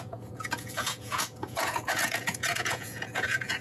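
Hard 3D-printed plastic enclosure parts clicking and clattering as they are handled and pressed together, an irregular series of sharp clicks and taps, several a second.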